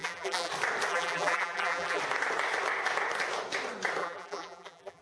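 Audience applauding: the clapping starts at once, holds strong for a few seconds, then dies away about four and a half seconds in.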